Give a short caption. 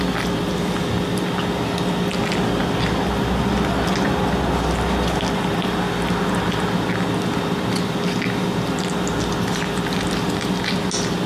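A kitten eating wet cat food from a bowl: irregular small wet chewing and biting clicks over a steady low hum.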